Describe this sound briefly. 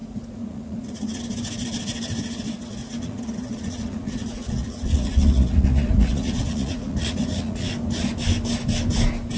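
Art marker tips drawn across paper in runs of quick, repeated scratchy strokes, over a steady low hum.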